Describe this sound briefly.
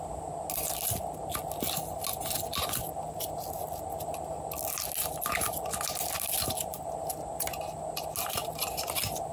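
Slime being pried out of plastic palette compartments by fingers and dropped into a dish. It makes irregular sticky crackles and clicks, a few sharper than the rest, over a faint steady hum.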